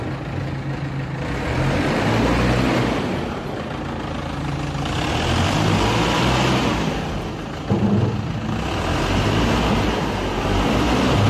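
Underground LHD loader's engine running loud under load, swelling and easing as the machine moves, with a sudden clank about seven and a half seconds in.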